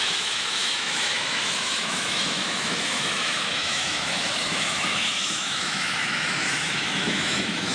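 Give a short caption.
A2 pacific steam locomotive passing at speed with its safety valves lifting, a loud steam hiss over the train noise. Its Mk1 and Mk2 coaches follow with a rumble and clatter of wheels over the rail joints.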